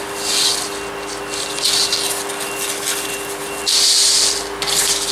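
Hands rubbing and stretching elastic polyamide-elastane microfibre briefs: soft fabric swishes and rustles in several short bursts, the longest and loudest about three and a half seconds in as the waistband is pulled taut. A faint steady hum runs underneath.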